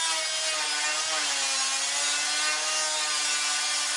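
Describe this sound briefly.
Inexpensive Dremel-type electric rotary tool with a metal cutoff wheel cutting through aluminium aircraft sheet. It makes a high-pitched whine over a grinding hiss, its pitch sagging and wavering as the wheel bites into the metal.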